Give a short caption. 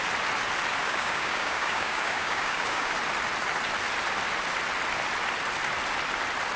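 Sustained applause from a large crowd in a concert hall.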